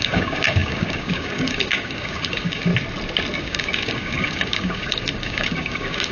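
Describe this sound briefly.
Underwater ambience picked up by an underwater camera: a faint hiss with many irregular sharp clicks and crackles.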